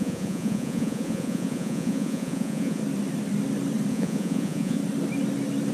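Steady motor hum with a few constant low tones over an even hiss, unchanging throughout.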